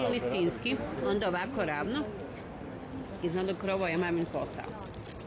Zagreb, funicular in center of town - drive from dowtown to Gradec
sounds at the entrance, drive up, sounds after arrival